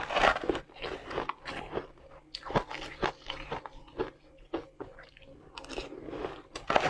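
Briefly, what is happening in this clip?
Close-up crunching and chewing of crushed ice eaten by the spoonful, in bouts of dense crackly crunches with short quieter gaps between mouthfuls.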